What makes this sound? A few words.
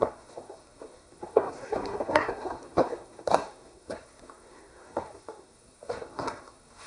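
ratchet wrench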